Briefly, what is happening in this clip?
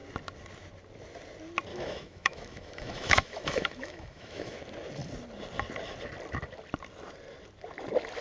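Close handling noise of a fishing rod and reel rubbing and knocking against the camera.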